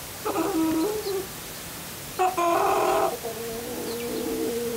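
Chickens calling in the background. There is a short call about half a second in, then a louder call about two and a half seconds in that draws out into a long, steady note lasting about two seconds.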